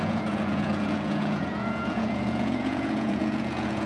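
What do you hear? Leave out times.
Crushstation monster truck's V8 engine running loud and steady as the truck drives and turns on the pavement.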